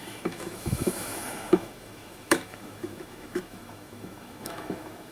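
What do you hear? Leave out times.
Scattered sharp clicks and taps from handling a home theatre amplifier board and pulling off its plug-in wire connectors.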